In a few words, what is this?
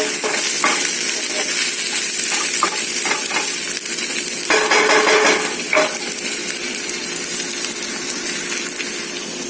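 frying food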